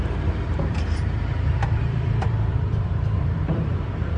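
Steady low engine rumble, with a few sharp clinks of a metal serving spoon against steel food trays.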